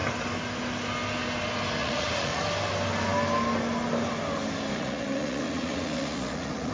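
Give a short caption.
Hydraulic excavator's diesel engine running as it levels fill soil, its note shifting up and down with the work, with scattered sharp knocks.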